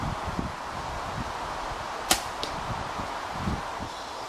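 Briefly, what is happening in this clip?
Arrows shot from bows at foam 3D targets.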